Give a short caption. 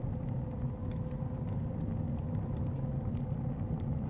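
Steady low rumble of blizzard wind heard from inside a hut, with a faint held whistling tone and a few light scattered clicks.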